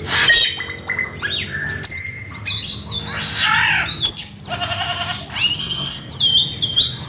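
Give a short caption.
Cucak keling bird singing a busy, varied string of chirps, whistles and harsh squawks, with the calls following one another almost without a break.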